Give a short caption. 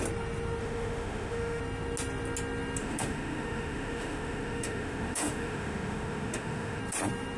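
Stick (arc) welding a steel bracket onto square tubing.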